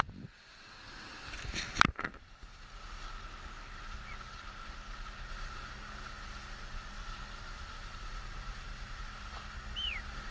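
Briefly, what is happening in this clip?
Dive boat's motor running steadily under way, with rushing water and wind from the wake.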